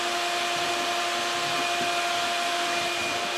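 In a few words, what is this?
vacuum cleaner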